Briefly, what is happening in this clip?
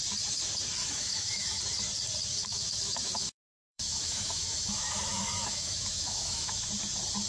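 Forest ambience: a steady, pulsing insect chorus, with a handful of short, bleat-like cries from macaques now and then.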